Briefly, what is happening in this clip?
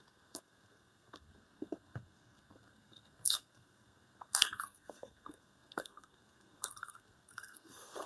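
A person biting and chewing a crusty chicken-and-lettuce baguette close to the microphone: scattered crunches and sharp mouth clicks.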